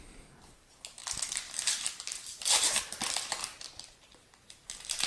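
Plastic-foil Magic: The Gathering booster pack wrapper crinkling as it is handled, in two stretches: from about half a second in for about three seconds, and again near the end.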